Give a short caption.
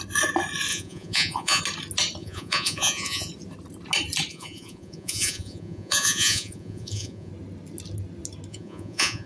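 A metal spoon stirring and scooping fruit salad in a creamy sauce in a ceramic bowl: irregular wet squishes and light clicks against the bowl.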